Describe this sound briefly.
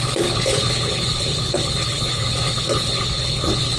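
A utensil tapping and scraping an aluminium pot while fish pieces in sauce are stirred and mashed, a dozen or so scattered clicks and knocks, over a steady background hum.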